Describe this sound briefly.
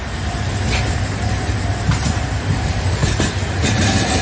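Kagoshima City Tram car passing close by, its steel wheels clicking over rail joints and the crossing.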